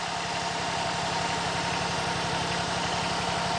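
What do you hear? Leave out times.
Kubota BX compact tractor's three-cylinder diesel engine running steadily.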